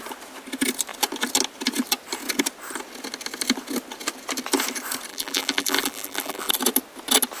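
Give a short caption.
Bench chisel paring and scraping the waste out of a hand-cut softwood dovetail joint: a run of sharp clicks and scrapes.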